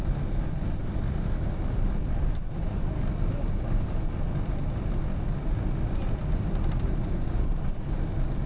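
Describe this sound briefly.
Steady low rumble of a bus's engine and road noise heard from inside the moving bus.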